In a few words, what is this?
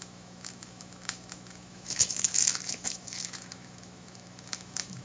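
piping bag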